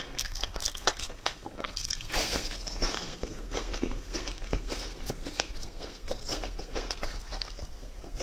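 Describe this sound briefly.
Frozen passion fruit ice being bitten and chewed: a dense, continuous run of sharp cracking crunches as the ice breaks between the teeth.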